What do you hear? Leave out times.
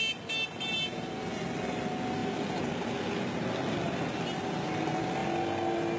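Diesel engine of a Caterpillar 226 skid-steer loader running, its pitch rising and falling as the loader lifts and tips its bucket.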